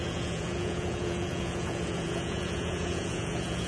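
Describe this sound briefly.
Heavy diesel engine of a bulldozer running at a steady speed, a constant drone with no revving.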